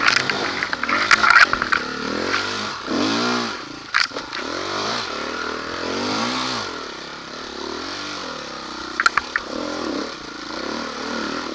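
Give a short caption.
Off-road motorcycle engine revving up and down under throttle.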